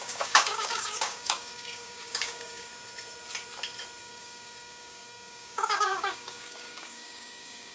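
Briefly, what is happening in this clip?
Plastic wrapping crinkling and rustling as a new small engine is unwrapped.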